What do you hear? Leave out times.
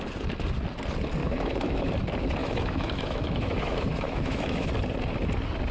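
Mountain bike riding a dirt singletrack: wind rushing over the camera microphone with tyre noise and frequent knocks and rattles from the bike over bumps.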